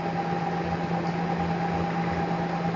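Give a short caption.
Steady background hum with an even hiss, like an appliance or fan running, and no clear breath or vapour sound.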